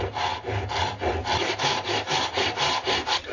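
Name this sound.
hand saw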